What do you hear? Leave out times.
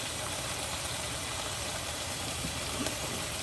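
Steady hiss with no distinct events.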